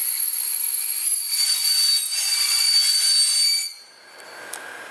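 Train brakes squealing, high-pitched and steady, as the train slows into a station. The squeal cuts off suddenly about four seconds in as the train comes to a stand, leaving a much quieter steady background.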